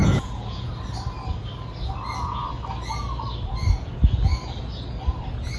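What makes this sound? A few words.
scooter exhaust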